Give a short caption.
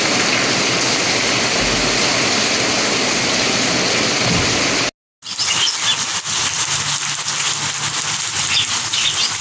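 Rain falling steadily, a dense even hiss, in three stretches split by two brief silent cuts. In the last stretch the hiss is thinner, with scattered drips and patter on top.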